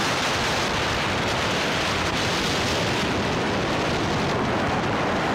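Loud, steady wind buffeting a phone's microphone from the rush of air while riding on a moving car.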